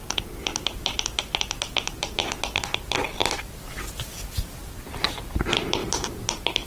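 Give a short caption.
Fingernails scratching and tapping a wooden hairbrush with wooden pins, held right against the microphone.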